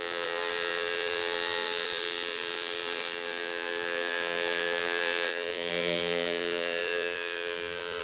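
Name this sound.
angle grinder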